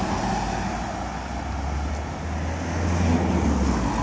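Road traffic noise from a vehicle passing on the road alongside, growing louder to a peak about three seconds in.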